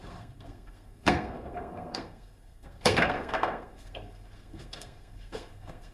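Foosball table in play: small clicks from the rods, one sharp knock about a second in, then a louder run of knocks and rattles around three seconds in as the ball and player figures strike the table.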